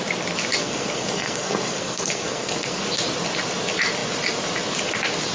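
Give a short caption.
A cat chewing and licking wet cat food off a plate.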